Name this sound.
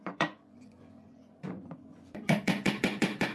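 mallet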